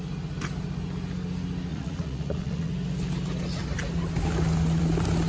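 Steady low drone of an engine running, growing a little louder and higher about three and a half seconds in.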